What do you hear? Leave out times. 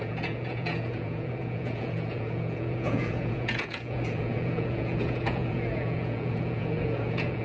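Kitchen work: scattered clinks, knocks and clatter of dishes and utensils over a steady electrical hum.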